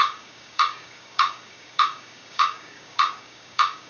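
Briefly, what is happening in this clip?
Metronome ticking steadily at 100 beats per minute: about ten evenly spaced clicks, each one short and sharp.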